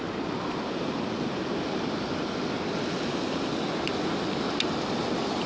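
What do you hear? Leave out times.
Steady rush of water pouring over a spillway.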